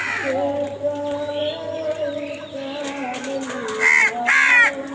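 House crows cawing harshly: one call near the start, then two loud caws in quick succession about two-thirds in, with another starting at the very end.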